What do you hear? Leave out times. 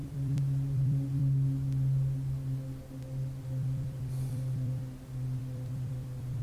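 A steady low hum made of a few held tones, its loudness slowly swelling and fading.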